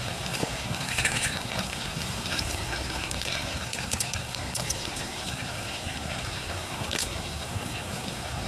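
Small wood fire crackling in a camp stove under a simmering pot: faint, with scattered sharp pops, a few louder ones about 4 seconds in and one about 7 seconds in.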